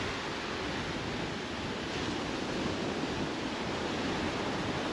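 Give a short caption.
Sea surf breaking and washing on a sandy beach: a steady, even rushing sound.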